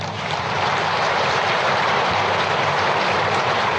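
Large audience applauding, swelling over the first second and then holding steady.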